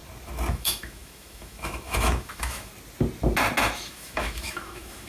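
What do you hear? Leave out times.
Small wooden parts of a model ship's frame knocking and rubbing together as they are handled and pressed into place by hand, with a few sharp clicks and knocks.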